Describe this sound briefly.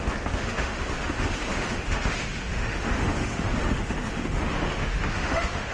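Mountain bike riding fast down a wet, rocky dirt trail: steady wind rush over the action camera's microphone, with the tyres rolling over dirt and rocks and frequent short knocks and rattles as the bike hits bumps.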